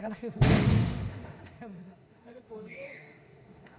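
A single loud bang about half a second in, dying away over about a second, with voices around it.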